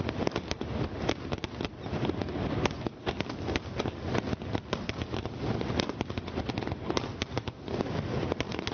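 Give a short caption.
Fireworks display: aerial shells bursting in a continuous barrage, many sharp bangs and crackles packed closely together without a pause.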